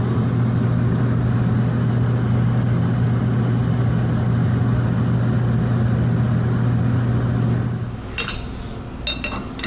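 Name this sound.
lathe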